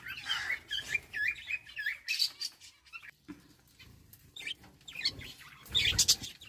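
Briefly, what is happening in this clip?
Budgerigars chirping and chattering.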